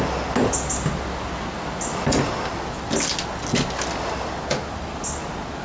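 Boots stepping on old wooden stairs: a handful of irregular knocks and thumps, the loudest about two seconds in, with a few brief high squeaks.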